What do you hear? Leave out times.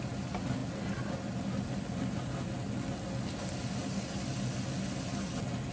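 Steady low kitchen hum.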